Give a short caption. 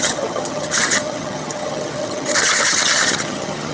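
Plastic bag rustling and crinkling as it is handled, in four bursts.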